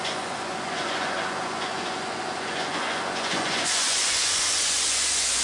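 Firewood processor machinery running with a steady hum. About three and a half seconds in, its large circular saw blade bites into a redgum hardwood log and a loud, even hiss of sawing takes over.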